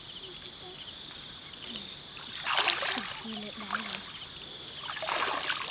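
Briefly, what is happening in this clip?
Shallow muddy water splashing and sloshing as hands sweep and grope along the bottom.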